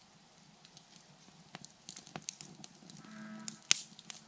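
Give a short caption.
A few sharp clicks and knocks.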